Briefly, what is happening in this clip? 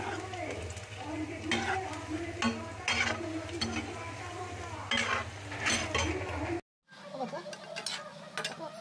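Grated bottle-gourd and gram-flour kofta balls sizzling as they deep-fry in oil in an iron kadai.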